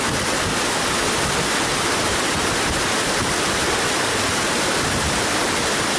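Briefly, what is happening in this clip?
Airbus A320-214's CFM56 turbofan engines heard from the ground on landing approach.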